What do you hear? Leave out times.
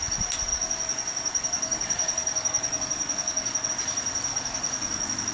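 An insect trilling in a steady, rapidly pulsed high tone.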